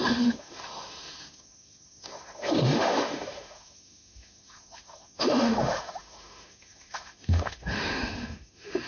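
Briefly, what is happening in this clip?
Water splashing and sloshing as a diver moves in the water against a small boat's hull, in several separate bursts.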